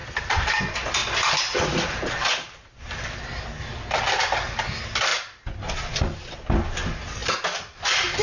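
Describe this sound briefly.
Nerf blasters firing foam darts and the darts hitting home: an irregular scatter of sharp clicks and knocks.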